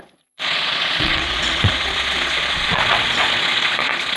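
Flour-coated chicken pieces deep-frying in oil: a steady sizzle with a few sharp pops, starting about half a second in.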